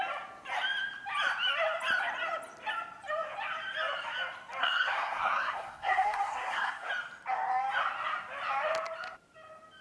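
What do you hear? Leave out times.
A pack of hounds baying on a hare's scent track, many voices overlapping and growing louder.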